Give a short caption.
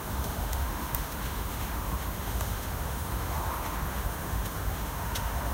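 Small wind-driven waves lapping at the edge of a loch, with wind rumbling low on the microphone.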